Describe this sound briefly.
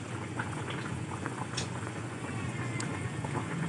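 Chicken simmering in a white karahi gravy in a pan, bubbling with a steady stream of small pops.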